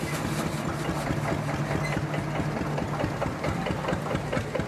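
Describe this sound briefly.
Steam traction engine driving slowly, its motion and gearing clattering rapidly and evenly over a steady low hum.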